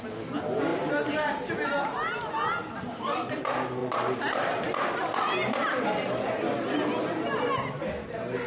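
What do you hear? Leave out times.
Spectators chatting near the microphone, with several voices overlapping.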